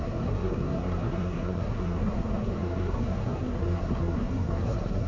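Car in motion heard from inside the cabin: a steady low rumble of engine and tyre noise on the road.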